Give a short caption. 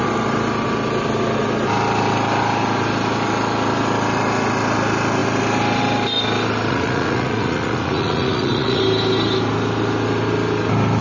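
Honda EU65is inverter generator started on its key electric starter.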